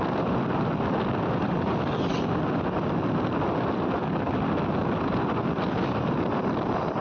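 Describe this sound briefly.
Steady, loud wind rush buffeting the microphone of a camera moving along a road, with the running noise of the vehicle carrying it underneath.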